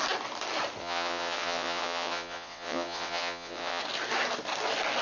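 Inflated latex twisting balloons rubbing and squeaking against each other as a long balloon is twisted and wrapped around a balloon sculpture, with rubbing scrapes and short squeaks throughout, a few pitched ones about three seconds in.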